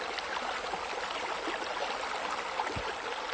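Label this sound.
water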